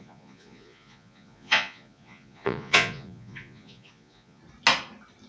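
A serving spoon knocks against a stainless steel pot while scooping meatballs out of tomato sauce. There are four short, sharp clinks, two of them close together near the middle.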